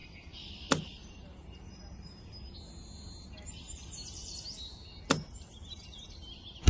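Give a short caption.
Two sharp clicks.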